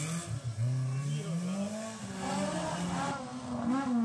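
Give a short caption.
Historic rally car engine revving hard under acceleration.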